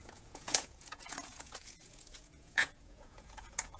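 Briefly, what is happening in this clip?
Clear plastic shrink wrap on a small cardboard card box being cut with scissors and peeled off by hand: scattered sharp crinkles and clicks at irregular intervals.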